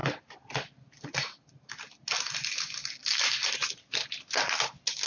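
Crinkling and tearing of a hockey card pack's wrapper being opened by hand: a string of short crackles, then longer stretches of crinkling in the second half.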